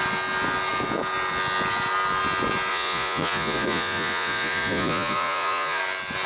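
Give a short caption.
Battery-powered oscillating electric toothbrush motor buzzing steadily as it drives a toy boat's plastic paddle through the water.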